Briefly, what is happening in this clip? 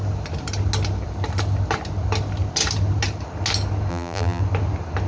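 Metal spoon clinking against snail shells and the wok while stirring sea snails simmering in a wine sauce: scattered sharp clinks.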